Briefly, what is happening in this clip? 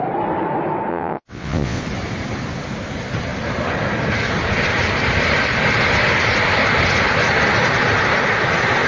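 Storm wind and rain, a steady rushing noise.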